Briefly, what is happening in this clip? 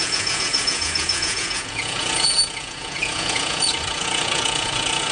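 South Bend 9-inch metal lathe running at slow speed while a 1/2-inch twist drill in the tailstock chuck bores into the bevel gear's old shaft: a steady machine run with high whining tones.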